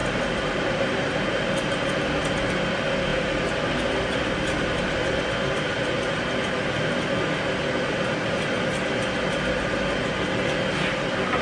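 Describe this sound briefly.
Steady mechanical hum of a machine running in the grooming room, with faint rapid snips of grooming shears cutting a dog's fur.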